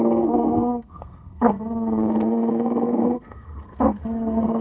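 Toy-truck engine noise: a buzzy, engine-like drone held at one steady pitch, sounding in three stretches with short breaks. The second and third stretches each open with a brief sharp rise, like a rev.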